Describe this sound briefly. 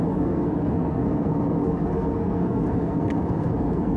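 Steady engine and airflow noise inside a jet airliner's cabin in flight: an even, low rumble with no changes.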